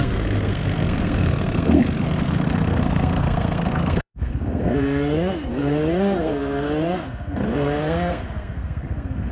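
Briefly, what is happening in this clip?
Off-road dirt bike engines running on a trail, revving up and down again and again with the throttle.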